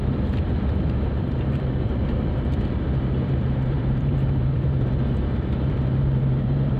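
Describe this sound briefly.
Steady car-cabin noise while driving at low speed: a low engine and road hum over even tyre noise.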